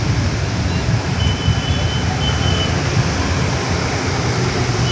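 Steady rain hiss with a low rumble and traffic passing on the wet road. A few faint, short high-pitched tones come about one and a half seconds in and again near the end.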